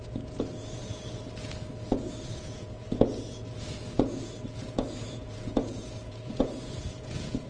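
Chalk on a chalkboard as block letters are drawn: faint scratchy strokes, each starting with a sharp tap, roughly once a second.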